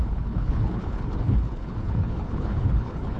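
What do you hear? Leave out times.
Torrential rain drumming on a car's roof and windshield, heard from inside the car: a dense, steady hiss with low, irregular rumbling underneath.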